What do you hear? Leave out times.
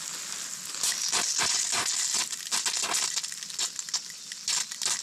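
Water sprayed from a hose pattering and hissing onto freshly dug dry soil and plants.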